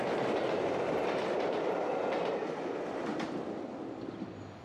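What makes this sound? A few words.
steam train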